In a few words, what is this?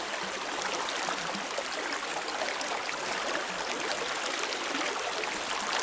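stream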